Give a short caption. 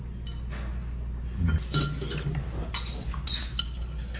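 Metal chopsticks and spoons clinking against bowls during a meal of noodle soup.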